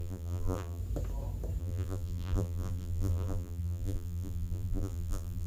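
Irregular light taps, clicks and paper rustles of stationery and paper being handled during journaling, over a steady low hum.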